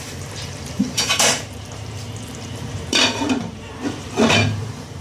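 A glass pot lid with a steel rim being set onto a steel cooking pot: three short clinks and clatters of lid and pot, with a brief ring after each.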